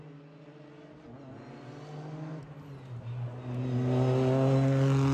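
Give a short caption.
Rally cars at full throttle: first a car accelerating hard out of a hairpin.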